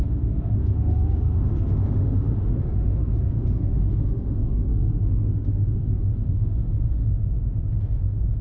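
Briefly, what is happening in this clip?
Cabin noise of a 1995 Honda Civic Si hatchback on the move: its 1.6-litre four-cylinder engine and the tyres on the road make a steady low rumble inside the car.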